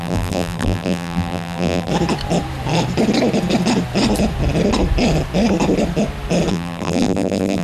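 Vervet monkeys calling in rapid runs of short, harsh calls during an aggressive fight through a fence. The calls come several a second and grow busier and louder about two and a half seconds in.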